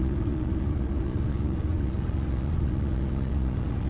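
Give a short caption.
An engine running steadily at a constant speed, with no change in pitch.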